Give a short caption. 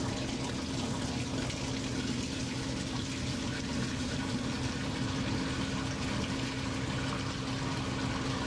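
Used frying oil gushing steadily from a metal hose nozzle into the stainless-steel tank of an ACE Fryrite fryer oil filter machine, splashing as the tank fills, over a constant low motor hum.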